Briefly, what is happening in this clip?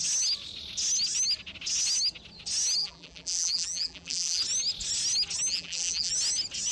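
Bird-lure recording of sunbirds' rapid high-pitched 'cuit cuit' chirps combined with the chattering calls of a common iora ('cipoh ngekrek'), played loud in quick repeating bursts separated by brief gaps.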